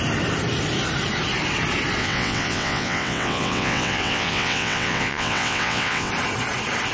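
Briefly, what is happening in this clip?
Oxy-fuel gas torch hissing steadily as it works on steel beam plate.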